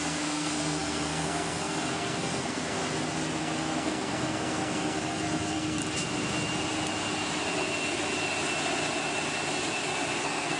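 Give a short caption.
Krone Big X 700 self-propelled forage harvester running under load while chopping standing maize, a loud steady mechanical din with steady whining tones through it, together with a tractor engine running alongside.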